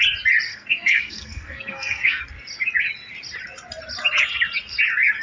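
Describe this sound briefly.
Small birds chirping and twittering over and over.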